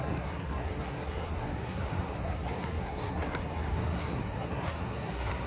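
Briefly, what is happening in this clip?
Steady outdoor background noise with a low rumble and an even hiss, and no distinct events.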